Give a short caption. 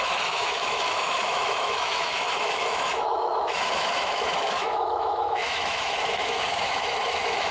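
Huina radio-controlled dump truck driving over sand, its electric motor and gears whirring with a buzzy mechanical rattle.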